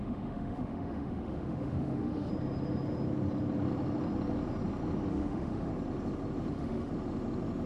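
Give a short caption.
2009 NABI 416.15 transit bus with a Caterpillar C13 ACERT diesel and ZF Ecomat 6-speed automatic pulling away.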